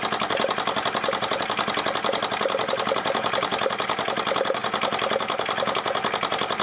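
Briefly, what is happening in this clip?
Small model flame-eater (hot-air) engine running and driving the belts, pulleys and line shafts of a miniature workshop: a fast, steady mechanical clatter.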